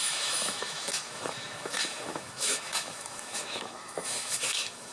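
Snow crunching in about half a dozen sharp, irregular crunches as a fluffy puppy bounds and digs in it.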